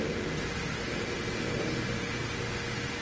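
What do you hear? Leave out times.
1988 Casablanca Zephyr ceiling fan running steadily, a faint even hum with a thin steady tone.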